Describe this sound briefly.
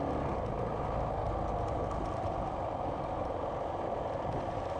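Dual-sport motorcycle engine running steadily at a cruising pace on a dirt road, heard from the rider's own bike, with wind rumbling on the microphone.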